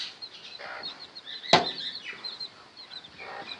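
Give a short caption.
Young chicks peeping continuously in quick, high cheeps, with a hen's low clucks now and then. A few sharp knocks stand out.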